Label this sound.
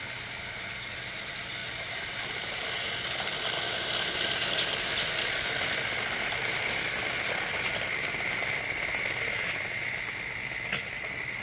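toy train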